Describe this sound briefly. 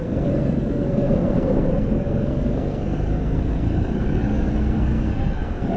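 Kart engine at racing speed, heard onboard, its note rising under throttle and falling off each time the driver lifts for a corner.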